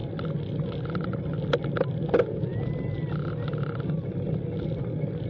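Roadside spectators cheering and whooping at a passing hill-climb cyclist, with a few sharp clacks around one and a half seconds in, over a steady low rumble.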